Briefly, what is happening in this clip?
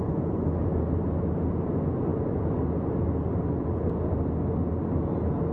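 Steady drone of airliner cabin noise in cruise flight: engine and airflow noise heard through the cabin, with a faint steady hum.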